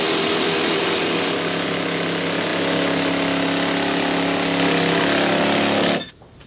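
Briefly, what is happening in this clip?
Pneumatic rock drill running steadily, a loud hiss of exhaust air over a hammering drone.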